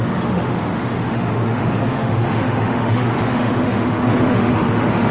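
Steady drone of heavy bomber engines in flight, a dense rushing noise with a low hum beneath it, on an old film soundtrack.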